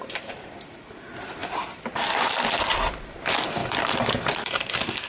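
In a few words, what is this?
cellophane bag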